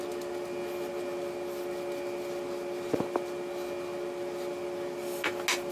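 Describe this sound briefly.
Sharp knocks and clatters of wood on wood as a wooden sand-casting flask and a brush are handled on a wooden bench, over a steady low hum.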